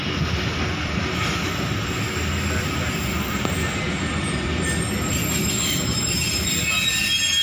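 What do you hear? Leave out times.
Passenger train running on the rails, heard from the coach: a steady rumble of wheels on track.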